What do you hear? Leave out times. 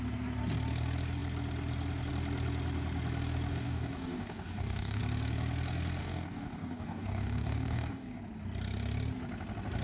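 Tractor diesel engines working hard under heavy load, pulling a loaded trolley through mud.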